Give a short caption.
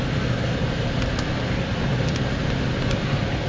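Steady running noise of an air handler's indoor blower, with a low hum, and a few faint clicks as the metal access panel is handled.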